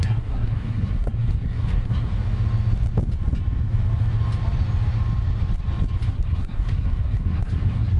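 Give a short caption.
Steady, loud low rumble of approaching CSX GE ES44DC diesel-electric locomotives running at an even throttle, with a faint high tone above it.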